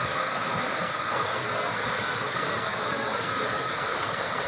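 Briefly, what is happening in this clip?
Small waterfall pouring off a rock ledge into a pool: a steady, unbroken rush of falling water.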